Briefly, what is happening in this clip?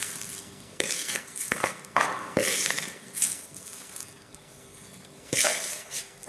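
A granular salt-and-sugar curing mix is pushed out of a bowl with a metal spoon and poured over pork loins in a plastic tray. It falls in several short rushes of gritty hiss, with a few clicks and scrapes of the spoon against the bowl and tray.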